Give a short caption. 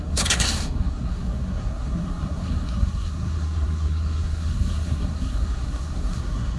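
Steady low mechanical hum of rooftop HVAC equipment running, with a few short clicks and rattles of tools being handled.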